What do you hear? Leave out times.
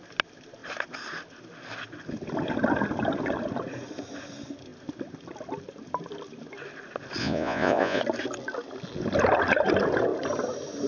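A scuba diver breathing underwater through a regulator.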